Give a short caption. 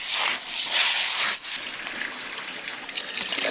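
Water running from a tap and splashing into a sink.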